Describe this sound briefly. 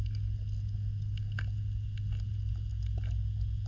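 Steady low electric hum of a pond pump and filtration system heard through the water, with scattered faint clicks and taps.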